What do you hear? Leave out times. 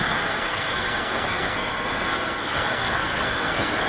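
Motorcycle riding sound picked up by a helmet camera: engine running under wind rush and road noise.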